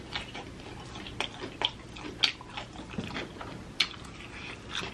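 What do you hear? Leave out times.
Close-up chewing and lip-smacking of sauce-coated spicy chicken wings, with many sharp wet mouth clicks.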